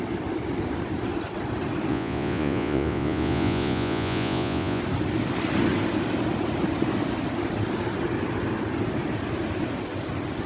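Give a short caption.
Rough storm-surge sea: waves breaking and foaming surf rushing over a rock seawall, with strong wind buffeting the microphone. The hiss of the surf swells up a few times as bigger waves break.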